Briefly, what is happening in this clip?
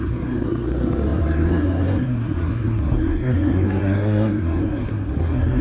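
Yamaha dirt bike engine being ridden hard, revving up and easing off again and again.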